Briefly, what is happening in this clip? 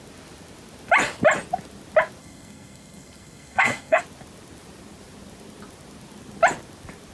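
A Cairn Terrier barking in its sleep.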